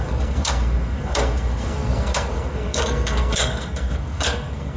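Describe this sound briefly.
Small metal wrench ticking and clicking on the bolts of a steel switchgear cover panel as they are undone, in irregular clicks with a couple of sharper knocks early on. A steady low hum runs underneath.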